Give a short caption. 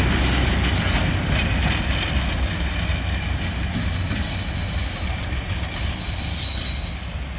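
Heritage train running on the rails.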